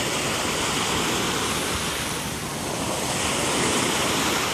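Small ocean waves breaking and washing in shallow surf, a steady rushing noise, with wind buffeting the microphone.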